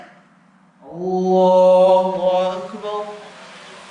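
A man's voice chanting one long, drawn-out phrase, starting about a second in and fading out after about two and a half seconds. This is the imam's takbir, "Allahu akbar", the call that moves the congregation from one prayer position to the next.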